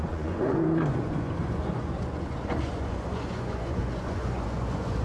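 An engine idling with a steady low hum, and a short, louder pitched sound about a second in.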